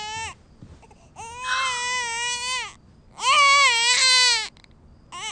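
Infant crying: a run of long wails with short gasping pauses between them, ending in two short cries.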